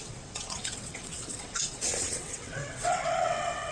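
Soft mouth clicks and smacks of eating, then a rooster crowing about three seconds in, one drawn-out call.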